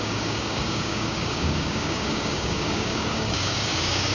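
Heavy rain pouring down in a steady hiss. About three and a half seconds in the hiss turns brighter as cars drive along the wet road.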